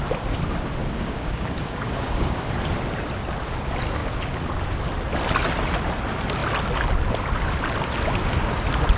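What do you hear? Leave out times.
Sea water sloshing and lapping around a person wading waist-deep, under a steady low rumble of wind on the action camera's microphone.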